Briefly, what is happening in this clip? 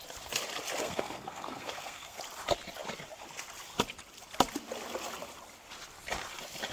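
Creek water sloshing and splashing around people wading knee-deep and pulling sticks and brush out of a clogged culvert. Several sharp snaps and knocks come from the branches being handled.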